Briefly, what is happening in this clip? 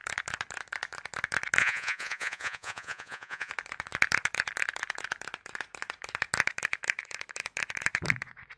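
Rapid, dense crackling clicks close to the microphone, an ASMR trigger that goes on with a couple of brief breaks.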